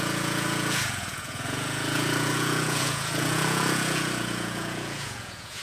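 Small motor scooter engine running at low speed. Its note dips about a second in, picks up again, then dies away about five seconds in.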